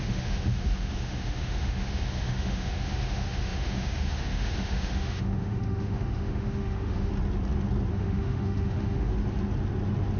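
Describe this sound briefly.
A 2020 Dodge Challenger Scat Pack 1320 driving in rain, heard from inside the cabin: steady engine drone under a loud hiss of rain and road noise.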